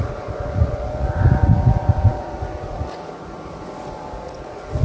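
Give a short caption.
Kite flutes humming in the wind: several steady tones held together as one unbroken chord.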